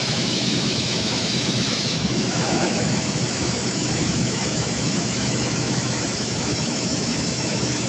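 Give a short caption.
Snack process-line machinery running, with octagonal seasoning drums turning: a steady, rumbling mechanical din.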